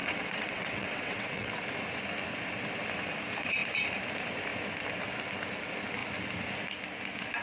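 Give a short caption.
Shami kababs frying in beef fat in a metal pan.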